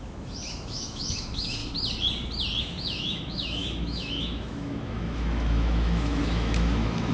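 A small songbird singing a fast run of about ten repeated notes, each sliding down in pitch. In the second half a low rumble builds beneath it.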